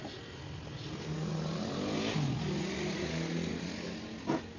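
An engine running, louder through the middle and briefly shifting in pitch, with a single sharp knock near the end.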